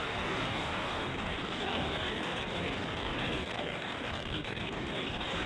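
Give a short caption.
Onboard sound of a Ducati 888 at racing speed: the V-twin engine under heavy wind noise on the microphone, very loud and distorted.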